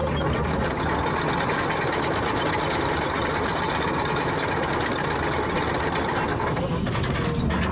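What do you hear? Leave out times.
Excavator engine running steadily under a dense mechanical din, with many small clanks and rattles.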